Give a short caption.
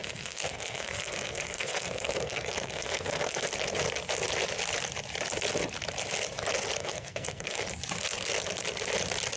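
Plastic bag being crumpled and handled without pause, a continuous stream of sharp crinkling crackles.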